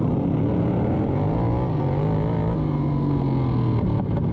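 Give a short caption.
Racing lawn mower engine heard from onboard at full race pace, loud and continuous.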